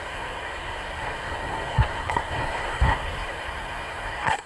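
Airsoft electric rifle firing single shots: three sharp, loud cracks about a third of a second apart near the end, after a few fainter snaps over a steady rustling hiss.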